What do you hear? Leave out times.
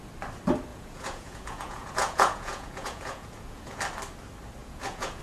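Plastic 3x3 Rubik's cube clicking and clacking as its layers are turned fast in a speedsolve, using only wide double-layer r, u and f turns. The turns come in quick bursts separated by short pauses.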